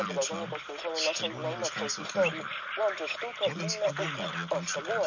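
Speech only: a person talking continuously, as on a radio news broadcast.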